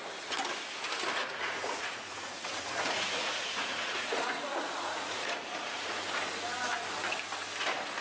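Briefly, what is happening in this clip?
Power-strip automatic assembly machine running: a steady hiss with frequent short clicks and clacks from its moving parts.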